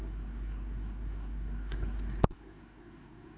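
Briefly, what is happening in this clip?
Steady electrical mains hum with a stack of overtones, picked up in the recording.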